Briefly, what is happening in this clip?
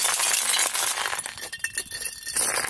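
Car tyre rolling slowly onto hard-candy lollipops and crushing them: a low rumble.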